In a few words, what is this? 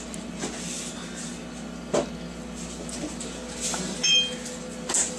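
clinks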